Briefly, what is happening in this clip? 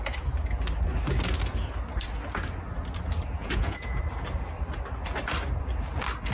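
Scattered metallic clicks and clacks of a Raleigh Swift folding bike being folded by hand, as the pedal and the handlebar stem catches are worked.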